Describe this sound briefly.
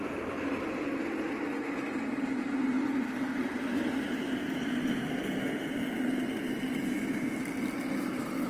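OO gauge model trains running.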